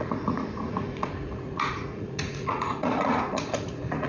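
A screwdriver working screws out of an aluminium grow-light frame: scattered small clicks and scrapes of metal on metal, with a louder cluster of clicks about three seconds in. A faint steady hum runs underneath.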